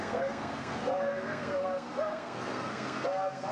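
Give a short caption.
Pack of Thunder Car stock-class race cars running at speed around a paved oval, a steady engine drone of several cars together.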